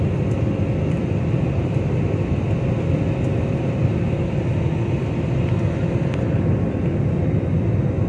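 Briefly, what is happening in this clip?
Steady cabin noise of a jet airliner in flight: a dense low rumble of engines and rushing air, with a few faint steady hums over it.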